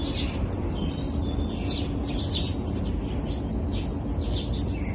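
Birds chirping, many short high calls one after another, over a steady low background rumble.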